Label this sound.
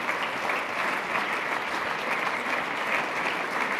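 applause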